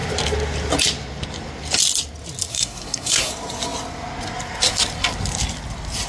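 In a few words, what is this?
hand saw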